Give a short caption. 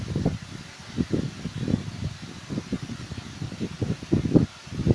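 Irregular low rumbles and bumps of handling noise on a hand-held phone's microphone, while a makeup brush is worked over the cheek.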